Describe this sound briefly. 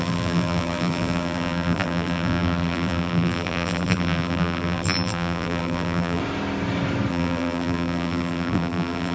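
Steady machine hum with a constant low tone, and a few faint, scattered clicks and metal knocks.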